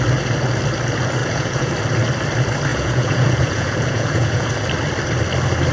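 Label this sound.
rooster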